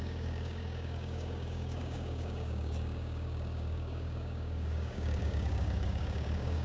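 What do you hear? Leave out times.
Heavy earthmoving machine's diesel engine running at a steady idle.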